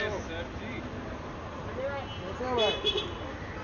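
Voices calling out briefly over steady street traffic noise.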